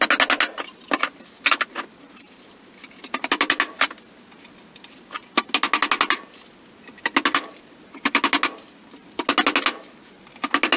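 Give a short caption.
Claw hammer driving nails into wooden fence-picket boards.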